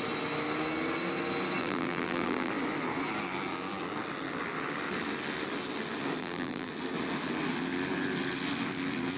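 A pack of motocross bikes revving together at a race start, several engines rising in pitch at once as they accelerate away from the gate.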